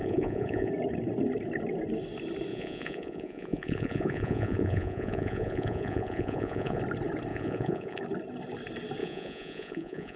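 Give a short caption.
Underwater sound of scuba diving: a dense muffled water rumble.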